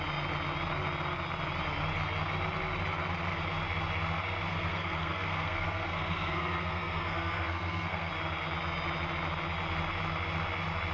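FPV drone's electric motors and propellers running at a steady pitch, a hum with a high whine above it, as the drone descends to land.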